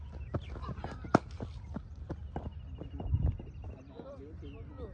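A single sharp, loud crack about a second in, a cricket ball struck by a bat in practice nets, with lighter knocks around it. Birds call in the background, including a rapid trill.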